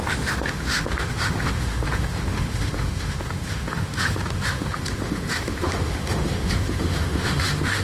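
Dog eating raw chicken breast from a plastic tray: irregular chewing and biting with many short clicks and smacks.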